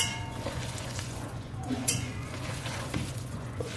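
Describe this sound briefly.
Thick gram-flour batter being stirred in a glass bowl, a soft wet squelching.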